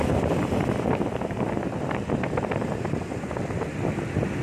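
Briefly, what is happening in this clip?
Motor scooter engines idling together in a queue at a traffic light, a steady hum.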